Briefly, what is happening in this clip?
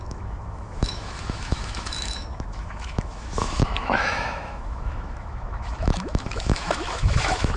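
Water sloshing and splashing at the river's edge around a landing net, with scattered knocks and rustles from handling close to the microphone.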